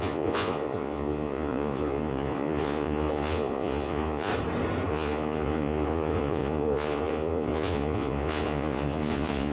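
JNR Series 50 passenger coach running on the rails: a steady rumble, with the wheels clicking sharply over the rail joints at irregular intervals.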